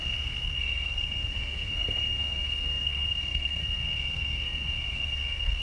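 Crickets trilling steadily at one high pitch, over a low steady background rumble.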